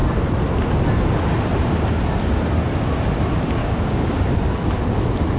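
Steady wind noise on the microphone, low and continuous, over the wash of small surf waves running up the sand.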